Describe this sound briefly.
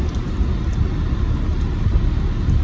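Steady low rumble of a car heard from inside the cabin, with a few faint wet ticks as a dog laps from a small paper cup.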